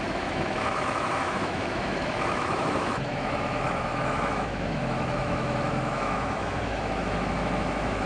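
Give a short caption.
Van engine running, its low note rising and falling gently as the throttle is worked.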